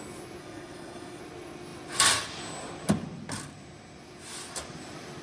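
CNC panel bender (folding center) working a sheet-metal panel: a steady machine hum with clunks and knocks from the moving tooling, the loudest a sharp knock just past two and a half seconds in, and short rushing sounds about two and four and a half seconds in.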